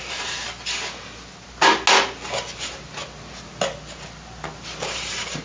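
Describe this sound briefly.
Thin wooden board being fitted into a wooden case as an inner wall, knocking and rubbing against the frame. A string of short, sharp wooden knocks comes in small clusters.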